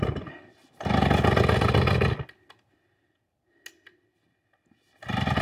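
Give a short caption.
Vintage Stihl 045 AV two-stroke chainsaw being pull-started.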